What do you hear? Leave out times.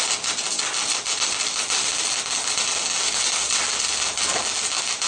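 Electric arc welding on a steel tube frame.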